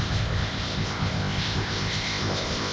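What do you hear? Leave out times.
Jet airliners passing low overhead on approach to land.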